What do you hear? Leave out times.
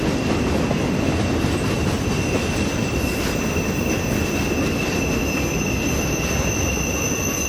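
Freight cars of a mixed manifest train rolling past close by: a steady rumble of steel wheels on rail.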